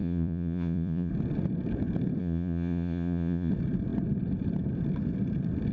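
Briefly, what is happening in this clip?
Steady wind buffeting and road rumble on a bike-mounted camera's microphone while riding a folding bike on pavement.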